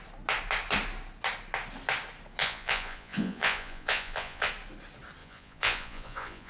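Chalk writing on a blackboard: a run of sharp taps, two or three a second, with short scratchy strokes between them as the letters are formed, thinning out in the last few seconds.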